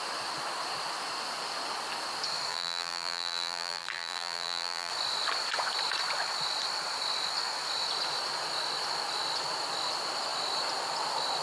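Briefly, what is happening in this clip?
Insects trilling: a continuous high-pitched chirring chorus.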